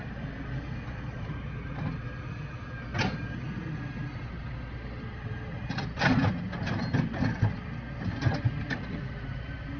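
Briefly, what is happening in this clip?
Daewoo Solar 130W-V wheeled excavator running while digging: steady engine hum with a held whine from the machine.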